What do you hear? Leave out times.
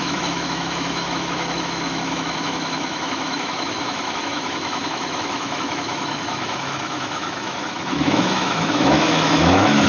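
Suzuki Mehran's 796 cc three-cylinder petrol engine idling evenly.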